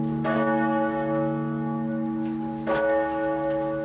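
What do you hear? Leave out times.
Church bells ringing for the 11 o'clock high mass: a few clanging strokes, growing farther apart, over the bells' steady humming ring.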